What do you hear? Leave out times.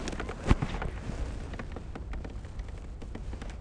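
Scattered light clicks and knocks of a baitcasting rod and reel being handled against a plastic kayak, over a low steady rumble of wind and water.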